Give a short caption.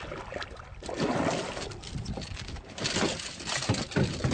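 A hooked giant snakehead (toman) thrashing and splashing at the water's surface as it is fought to the boat.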